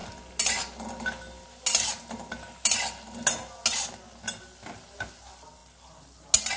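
Dal bori (lentil dumplings) frying in a little oil in a metal wok, turned with a metal spatula: the spatula scrapes the pan about once a second over a quiet sizzle. The strokes pause for a moment, then one more scrape comes near the end.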